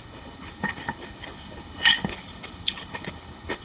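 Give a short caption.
Close-miked chewing of stir-fried bok choy.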